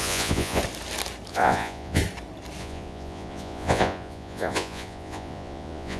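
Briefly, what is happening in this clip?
A person eating chicken wings: scattered short clicks and brief mouth sounds of chewing and handling the food, over a steady low hum.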